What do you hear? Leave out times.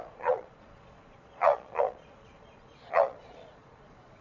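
A dog barking.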